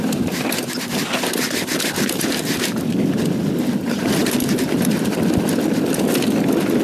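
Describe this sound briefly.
Mountain bike rolling fast down a dirt forest trail: a steady rumble of tyres over dirt and leaves, with frequent sharp clicks and knocks as the bike rattles over stones and bumps.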